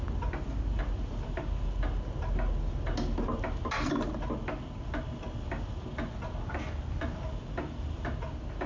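Seikosha coil-chime wall clock's pendulum movement ticking steadily, a little over two ticks a second. About halfway through, a brief, louder rustle and knock rises over the ticking.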